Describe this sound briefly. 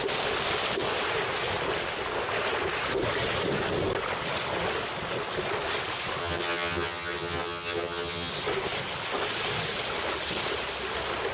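Wind buffeting a helmet-camera microphone over water rushing and slapping under a windsurf board sailing through chop.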